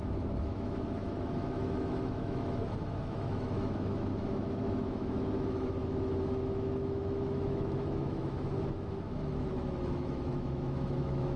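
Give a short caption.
Cummins Westport ISL G natural-gas engine and Allison B400R automatic transmission of a 2015 Gillig BRT 40' CNG transit bus heard from inside the cabin while under way, running with road noise.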